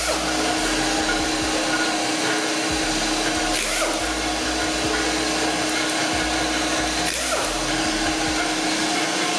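Shop air compressor running steadily, a constant hum and hiss that feeds the air impact wrench on the wheel's lug nuts, with two brief clicks about three and a half and seven seconds in.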